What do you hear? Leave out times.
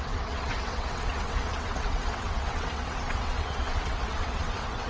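Heavy rain falling steadily on a van's roof and windows, an even hiss over a low rumble.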